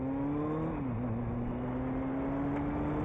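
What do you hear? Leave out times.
Motorcycle engine heard from a helmet-mounted camera.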